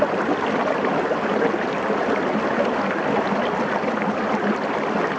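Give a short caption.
A small, clear forest stream rushing and burbling over rocks and stones in shallow water, a steady splashing flow, close up.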